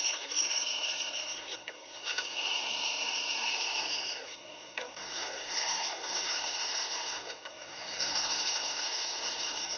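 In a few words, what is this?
power tool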